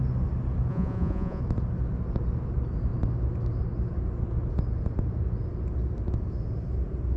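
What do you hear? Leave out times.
Spinning reel cranked steadily during a lure retrieve.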